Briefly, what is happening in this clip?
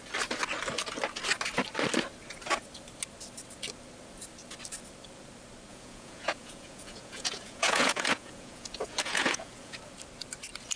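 Crinkling of plastic toy packaging and clicks of small plastic doll accessories being handled and set down. The sounds come in scattered bursts.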